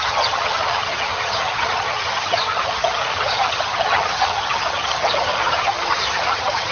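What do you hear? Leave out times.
Shallow creek running steadily, a constant trickle of many small splashes.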